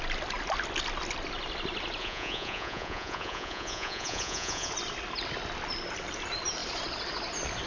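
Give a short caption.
Small forest stream trickling and gurgling steadily over logs, with short rapid high calls of small birds now and then and a few sharp clicks and knocks.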